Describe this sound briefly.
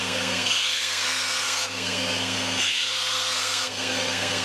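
Hands rubbing and sanding a wooden axe handle.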